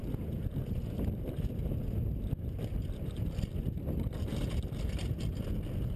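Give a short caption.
Wind buffeting a helmet camera's microphone, with a downhill mountain bike's tyres rumbling over a dirt trail and a few sharp knocks from the bike.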